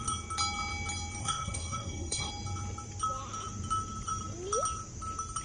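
Sheep grazing close by: a quick run of crisp clicks as grass is torn and chewed, with a short rising call about four and a half seconds in.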